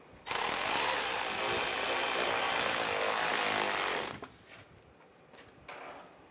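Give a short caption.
Cordless ratchet running screws into a car's plastic underbody panel to tighten it back in place.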